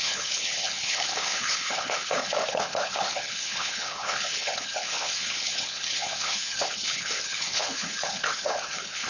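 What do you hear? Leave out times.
Wooden spatula stirring and scraping fried rice around a steel camping pot, with light clicks against the metal, over a steady hiss.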